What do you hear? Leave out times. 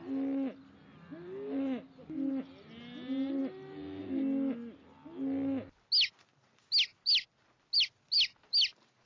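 Horses neighing, with short calls and two longer arching whinnies.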